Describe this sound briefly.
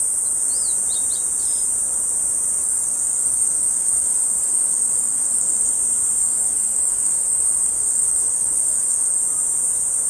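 Steady, unbroken high-pitched drone of a chorus of summer insects.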